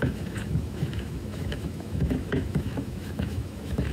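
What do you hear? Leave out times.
A small plastic spoon stirring freshly activated glue slime in a plastic bowl: faint, irregular clicks and squishy ticks as the spoon scrapes and taps the bowl and the slime begins to clump.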